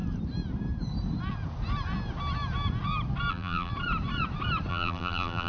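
A flock of black-headed gulls calling: many short, harsh, overlapping calls that grow denser about one and a half seconds in, over a steady low rumble.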